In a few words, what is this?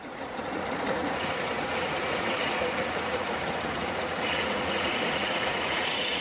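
wood lathe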